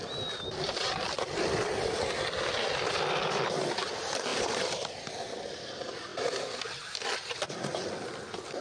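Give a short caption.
Skateboard wheels rolling on concrete, broken by repeated sharp clacks as the boards are popped and land.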